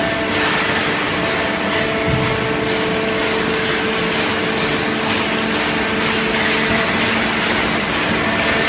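Horizontal baler and its feed conveyor running: a steady machine hum with a few constant whining tones over an even rushing noise.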